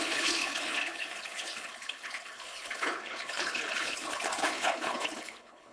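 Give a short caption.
Kohler Highline toilet flushing.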